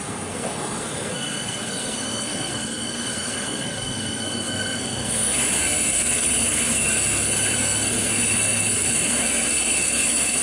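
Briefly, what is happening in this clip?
Haas CNC lathe starting its cycle.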